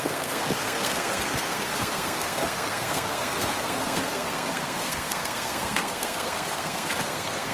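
Creek running after rain: a steady rush of flowing water, with a few faint clicks.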